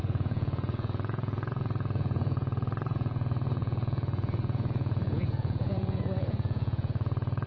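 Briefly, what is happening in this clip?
Small motorcycle engine running steadily under way, a continuous low drone with road and wind noise over it.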